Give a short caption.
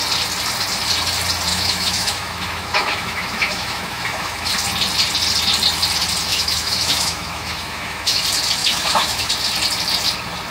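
Bathroom sink tap running into the basin while someone washes their face: hands catch water from the stream and splash it onto the face.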